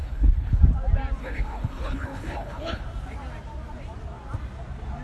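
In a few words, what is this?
voices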